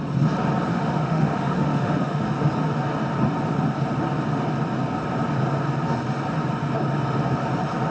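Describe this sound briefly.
Car driving, heard from inside the cabin.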